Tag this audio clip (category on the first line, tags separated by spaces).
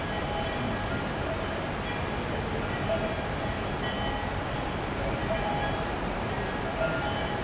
Soundscapes > Nature
cowbells field-recording grassland water